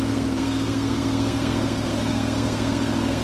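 2017 Aprilia Tuono Factory's V4 engine idling steadily while it warms up.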